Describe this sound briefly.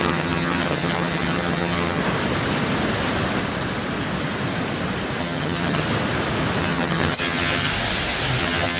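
Steady rushing noise of rain and a swollen, fast-flowing river in flood. Scattered sharp taps come through in the later part.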